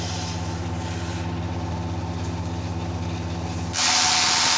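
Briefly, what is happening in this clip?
Electric banana-fibre extraction machine running: its motor hums steadily while the spinning scraper roller rasps a banana stem strip into fibre.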